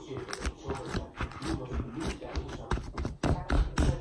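A run of sharp, irregular clicks and taps from close handling, with several louder clicks close together near the end.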